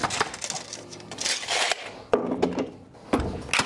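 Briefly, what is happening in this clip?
Irregular wooden knocks, clatter and short scrapes of timber and tools being handled.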